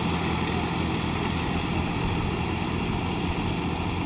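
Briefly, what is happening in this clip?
John Deere 5210 tractor's three-cylinder diesel engine running steadily under load as it hauls a roller implement through a flooded paddy field, with the tyres and roller churning water and mud.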